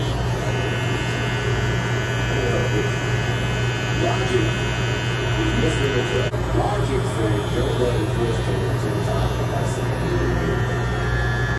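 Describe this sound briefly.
Electric hair clippers buzzing steadily as they cut hair.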